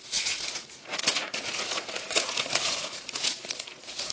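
Paper cards being handled and shuffled near the phone's microphone, rustling and crinkling in an irregular run of crackles.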